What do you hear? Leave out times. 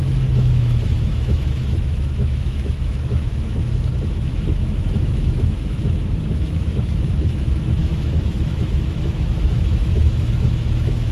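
A car driving on a wet road, heard from inside the cabin: a steady low rumble of engine and tyres with a hiss from the wet pavement. A low engine drone swells in and out several times.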